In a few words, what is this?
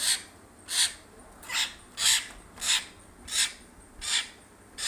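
myna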